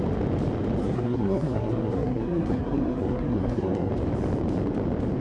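Loud, steady wind rush buffeting the camera's microphone during a tandem parachute descent under an open canopy.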